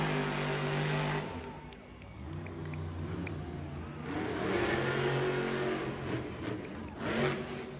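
Monster truck's supercharged V8 engine revving hard in surges as the truck drives and wheelies on the arena dirt. It is loud at the start, surges again about halfway through, and gives a short sharp blip near the end.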